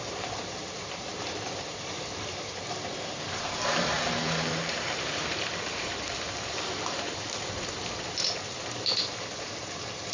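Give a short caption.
Egg-dipped chicken and potato kababs sizzling in shallow oil in a frying pan.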